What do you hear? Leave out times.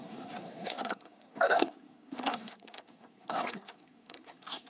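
A steel pipe wrench clinking, knocking and scraping against galvanized pipe fittings as it is worked into the tight gap between two water pipes, in irregular bursts of metal-on-metal clicks and scrapes.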